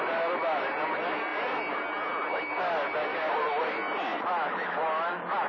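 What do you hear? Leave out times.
CB radio receiver on channel 28 picking up long-distance skip: voices over static, hard to make out, from distant stations.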